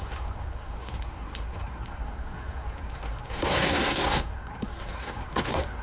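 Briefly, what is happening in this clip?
Cardboard shipping box being opened by hand.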